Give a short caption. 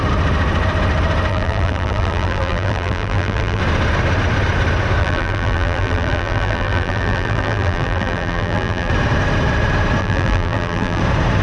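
Motorcycle engine running steadily at highway cruising speed, a low drone under wind and road noise, with a faint whining tone that rises slowly.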